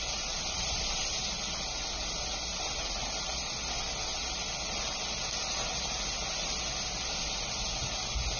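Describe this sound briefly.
Meat sizzling in a frying pan on the stove: a steady, even hiss.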